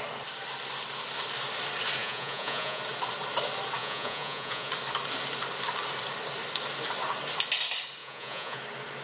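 Chocolate liquid poured in a thin stream into a plastic cup of iced milk, a steady hiss of filling. It ends with a brief louder splash about eight seconds in, as the pour stops.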